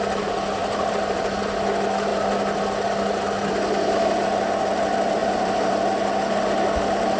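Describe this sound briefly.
Metal lathe running at a steady speed, turning a large disc-shaped workpiece.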